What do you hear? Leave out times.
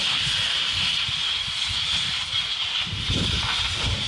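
Cutting torch hissing steadily as its flame burns through a steel anchor chain link.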